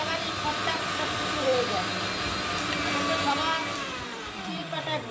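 Electric mixer-grinder running at full speed, grinding the lentils for the dalpuri filling into paste. It is switched off about three and a half seconds in, and its whine falls in pitch as the motor spins down.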